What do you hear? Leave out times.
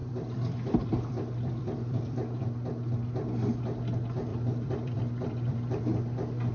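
Hot water being poured from a pot of boiled potatoes through the pot's strainer lid into a sink, with an irregular splashing and gurgling, over a steady low hum.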